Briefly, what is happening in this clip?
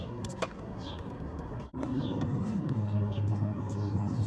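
Two tennis serves.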